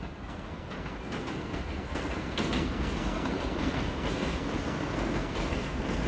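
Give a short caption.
R46 subway train pulling into an elevated station: a running rumble with wheels clattering over the rail joints.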